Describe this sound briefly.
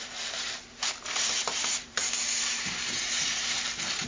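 Felt-tip marker rubbing and scratching across a foam board in irregular strokes while circles are traced.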